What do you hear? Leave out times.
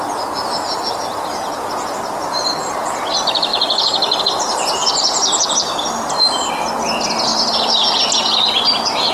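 Dawn-chorus-style spring birdsong: several songbirds singing at once, with overlapping high trills, rapid repeated notes and short whistles. A steady background hiss runs underneath.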